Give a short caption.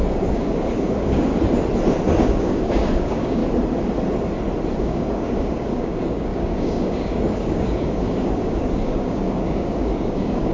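Steady running noise of an 81-760/761 'Oka' metro train, heard from inside the passenger car as it travels between stations: a dense low rumble of wheels and running gear.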